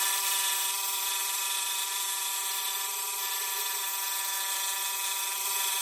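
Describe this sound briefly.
Electric scroll saw running with a steady high-pitched whine.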